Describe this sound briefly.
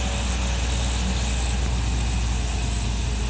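Heavy diesel engine of an excavator running steadily.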